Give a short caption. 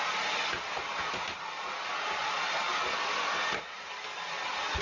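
Hand-held electric hair dryer blowing with a steady hiss.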